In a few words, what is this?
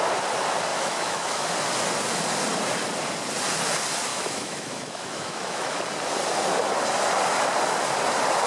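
ocean waves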